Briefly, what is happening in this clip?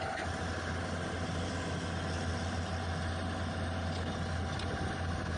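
Diesel engines of a Komatsu PC200 excavator and a dump truck running steadily as the excavator digs and loads soil.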